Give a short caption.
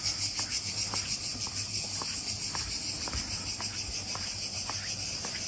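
Steady high-pitched insect chorus, a fast pulsing shrill that carries without a break.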